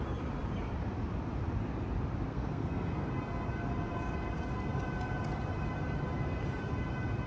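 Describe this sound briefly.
Steady outdoor city background noise.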